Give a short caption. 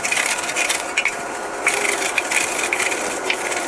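Scattered light clicks, clinks and rattles of small hard objects being handled, with a faint steady whine underneath.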